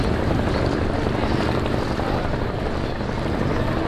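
Small putt-putt boat engines chugging steadily as a fleet of small wooden motorboats runs past close by.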